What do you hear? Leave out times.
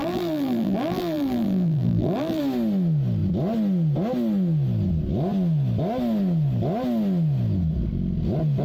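Suzuki GSX-R1000's inline-four engine with a Racefit aftermarket exhaust, pretty loud, revved with the bike standing still.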